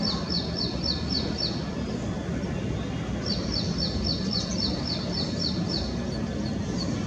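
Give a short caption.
Sunbird singing.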